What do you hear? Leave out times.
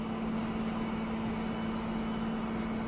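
Toyota Land Cruiser 60 Series driving along a highway, heard from inside the cabin: a steady engine drone with a constant hum over road noise.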